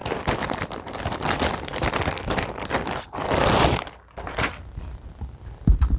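Plastic packaging crinkling and rustling as an item is pulled out of a shipping bag, for about four seconds, then a few fainter handling noises and a soft low bump near the end.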